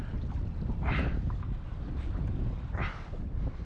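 Wind buffeting the microphone with a steady low rumble, with two short hisses, one about a second in and one near three seconds.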